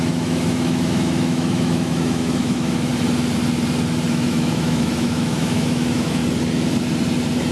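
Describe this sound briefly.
Light aircraft's engine and propeller droning steadily in cruising flight, heard from inside the cabin with a constant rush of airflow.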